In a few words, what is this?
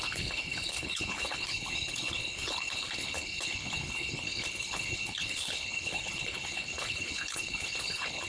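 insects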